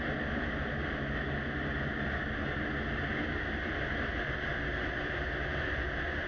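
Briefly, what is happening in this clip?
Steady hiss and low hum of a quiet recording's background noise, heavily amplified, with no distinct events.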